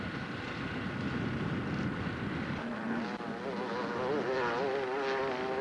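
Dirt bike engine revving hard up a steep hill, its pitch wavering up and down with the throttle. It is rough and noisy at first and comes through as a clear revving note from about two and a half seconds in.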